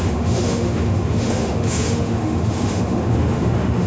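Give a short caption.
MTR M-Train heard from inside the passenger car while running: a steady low rumble of wheels on the track.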